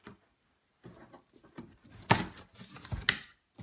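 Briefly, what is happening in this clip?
Large cardboard box being opened by hand: irregular scraping, crackling and knocking of cardboard, with several sharper cracks as the lid and flaps come free.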